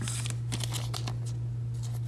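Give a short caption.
Trading cards and a plastic card sleeve being handled and set down.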